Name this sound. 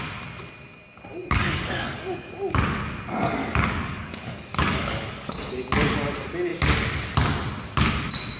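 basketball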